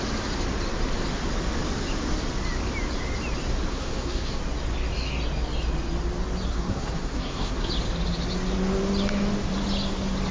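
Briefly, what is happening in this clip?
Bumblebees buzzing around flowering rhododendron, one hum drawing close and wavering in pitch as it flies about, over a low wind rumble with birds chirping.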